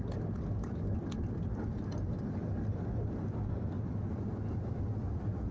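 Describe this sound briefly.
Airliner cabin noise on the landing roll just after touchdown: a loud, steady rumble of engines and wheels on the runway.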